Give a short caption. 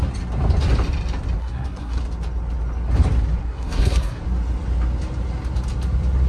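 Shuttle bus in motion: a steady low engine and road rumble.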